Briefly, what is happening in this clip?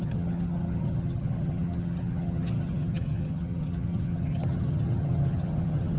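Tractor engine running steadily under load, pulling a PTO-driven forage harvester through standing corn, heard from inside the cab.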